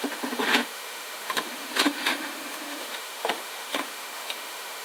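Hot Wheels die-cast DeLorean toy car being picked up and set on plastic toy train track: a series of small irregular clicks, taps and short scrapes, the loudest just under a second in and around two seconds.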